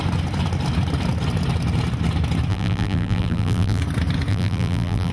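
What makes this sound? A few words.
race car engine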